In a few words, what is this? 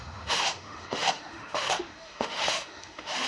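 scrubbing brush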